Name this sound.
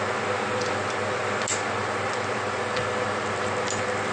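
LEGO pieces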